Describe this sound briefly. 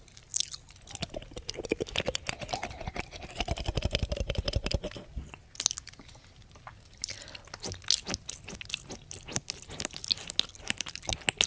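Close, wet ASMR 'ear eating' mouth sounds made right against a 3Dio binaural microphone's silicone ear: dense licking, lip-smacking and tongue clicks.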